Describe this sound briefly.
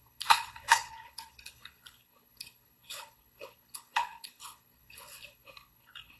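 Close-up eating sounds: chewing, with a metal spoon and chopsticks clicking and clinking against a glass dish many times.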